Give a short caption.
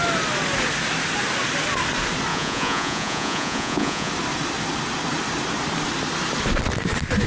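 Swimming-pool ambience: a steady rush and splash of water with children's voices in the background.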